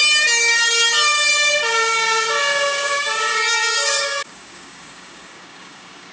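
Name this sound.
siren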